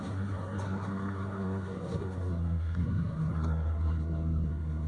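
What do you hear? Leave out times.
A low, steady motor hum like an engine idling.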